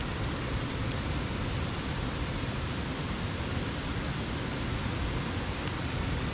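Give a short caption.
Steady rush of a flowing stream, an even hiss without pauses.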